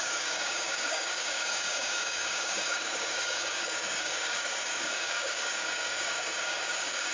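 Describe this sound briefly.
Hand-held electric heat tool blowing steadily, drying a wet coat of gesso to stop the colours bleeding.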